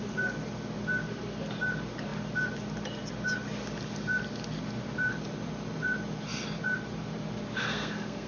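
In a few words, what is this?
patient monitor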